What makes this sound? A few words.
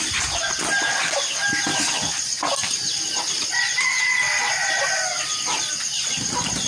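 rooster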